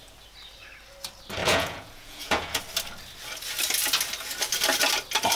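Metal classic Mini heater unit and matrix handled on a steel workbench: a knock about one and a half seconds in, another shortly after, then a run of clicks and scrapes as the heater box is picked up and turned.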